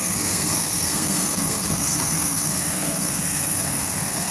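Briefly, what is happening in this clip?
Steady low roar with a hiss from an outdoor oyster steamer as steam pours out of the opened box, with crowd voices under it.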